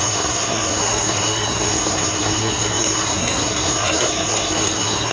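Steady background hiss and hum with a high steady whine, and a few faint light clicks in the second half, as small metal parts are fitted onto an eBike's front axle by hand.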